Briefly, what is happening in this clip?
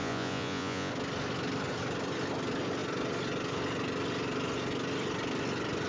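Engine of a motorised outrigger boat running steadily while underway, a constant loud drone with a steady hum.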